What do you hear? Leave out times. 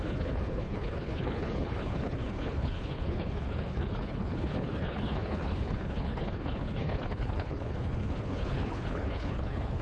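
Wind rushing over the microphone of a GoPro mounted on a moving motorcycle, with the motorcycle's engine and tyre noise running steadily underneath.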